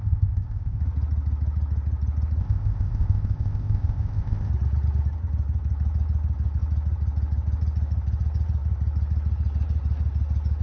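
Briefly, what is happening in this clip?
Pro-Drive boat's outboard motor running at idle: a steady low hum with fast, even firing pulses.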